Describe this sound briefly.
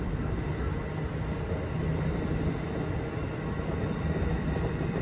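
Amtrak Avelia Liberty (Acela 2) high-speed trainset passing, a steady rumble and rush of wheels on rail as its coaches go by.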